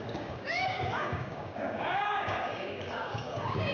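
Indoor handball play: the ball bouncing on the sports-hall floor and players' footsteps, with shouts and short squeals, echoing in the large hall.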